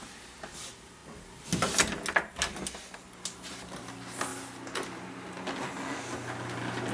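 Knocks, clicks and rustling, loudest in a cluster about one and a half to two and a half seconds in, then a steady low hum that slowly grows louder towards the end.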